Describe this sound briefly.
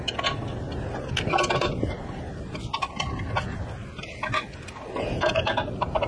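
Hand socket ratchet clicking in short runs of quick ticks with pauses between, as the skid plate bolts are snugged down.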